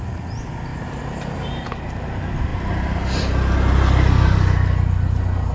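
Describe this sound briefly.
A motor vehicle passing by.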